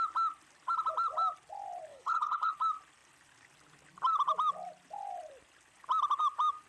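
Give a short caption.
Zebra dove (local perkutut) singing: repeated phrases of quick cooing notes, with a few longer even runs of notes and short pauses between phrases.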